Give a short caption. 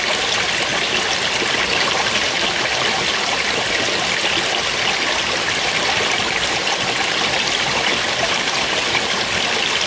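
Small, shallow stream of water running steadily over rocks, a continuous trickling flow.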